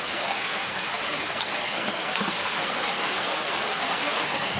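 Steady background hiss with a thin high whine running through it, and two faint clicks under a second apart about a third of the way in.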